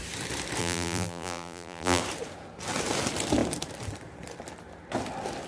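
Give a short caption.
Large plastic bags of sun-dried red chili peppers crinkling and rustling as they are handled and shifted on and off a dial scale, with a few sharp knocks.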